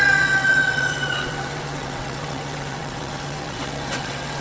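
A rooster crowing, its long held note falling slightly and ending about one and a half seconds in, over the steady low hum of the forge blower running.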